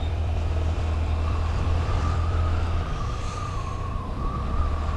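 Honda Activa 125 scooter being ridden, its engine running under a heavy wind rumble on the microphone. From about one and a half seconds in, a thin whine wavers slightly in pitch.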